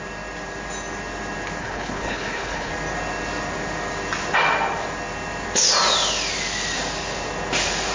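Automatic tube-loading machinery of a laser tube cutter running with a steady mechanical hum. Several clanks come in the second half, one of them followed by a hiss that falls in pitch.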